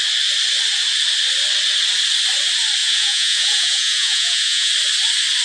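Steady, high-pitched hiss of insects calling, unbroken throughout. Beneath it, faint short calls rise and fall in pitch a few times, most of them in the second half.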